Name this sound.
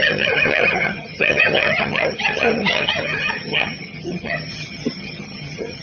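dog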